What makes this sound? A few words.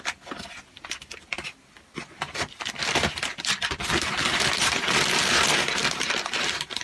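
plastic bag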